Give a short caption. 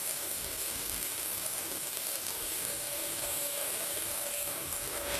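Handheld fiber laser welder running a weld on stainless steel at a 50,000 Hz laser frequency.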